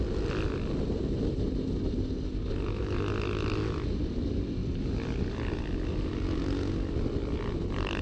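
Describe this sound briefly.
Motorcycle engines on the move, the pitch climbing and falling again and again as the throttle opens and closes through the bends, over a constant rush of wind and road noise.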